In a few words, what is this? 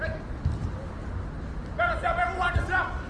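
football players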